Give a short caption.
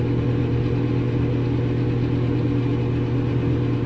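A steady low hum, one low tone with its overtones, running unchanged throughout.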